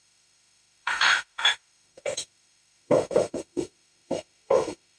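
Short knocks and clinks of kitchen utensils and dishes being handled, about ten separate strikes starting about a second in, some in quick pairs.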